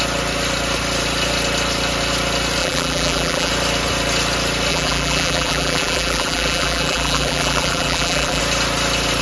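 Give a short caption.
DR K28 Pro log splitter's small gas engine running steadily, with a few sharp cracks and knocks as the ram drives through hardwood.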